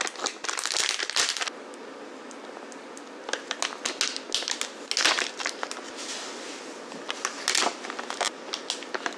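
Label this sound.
plastic wrapper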